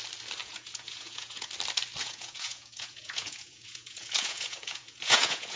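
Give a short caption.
Packaging of a mailed circuit board being unwrapped by hand.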